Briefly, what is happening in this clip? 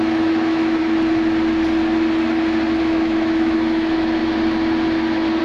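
Steady mechanical drone, like a large fan or machinery running: a constant rushing noise with one strong, unchanging hum tone through it.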